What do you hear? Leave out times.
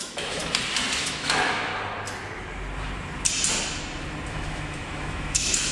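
Old Express Lifts lift machinery running with a steady low hum, broken by several sharp clicks and clunks of relays and switches operating.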